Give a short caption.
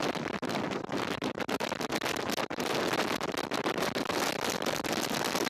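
Ride noise of a 1934 English Electric Blackpool boat tram, an open-topped streetcar, running along the track, heavy wind rushing over the microphone in the open car. It is loud and steady throughout, with irregular short knocks and buffets.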